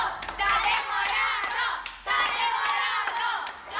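A group of young girls clapping and shouting together, many voices overlapping with sharp hand claps.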